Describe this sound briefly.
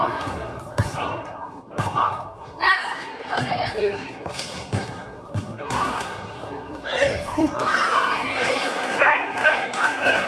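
Basketball bouncing on a gym court during play, a series of short thuds, over many indistinct voices of players and spectators echoing in a large gym.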